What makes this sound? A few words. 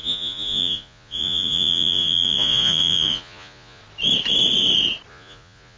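whistle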